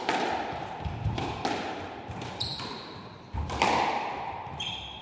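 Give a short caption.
Squash rally.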